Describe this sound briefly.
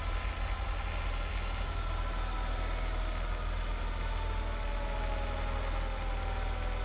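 Cessna 152's four-cylinder Lycoming engine at idle with the propeller turning, heard inside the cabin during the landing rollout. Its tone sinks slowly in pitch as the plane slows, over a steady deep rumble.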